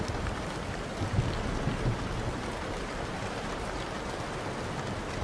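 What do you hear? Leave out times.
Steady rain falling, with low rolls of thunder.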